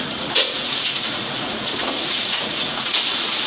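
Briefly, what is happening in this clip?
Tornado wind and rain rushing steadily, heard through a window from indoors, with sharp knocks of flying debris striking the glass and building now and then.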